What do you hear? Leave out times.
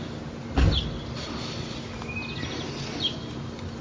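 Small birds chirping and trilling in short high series over a faint steady hum.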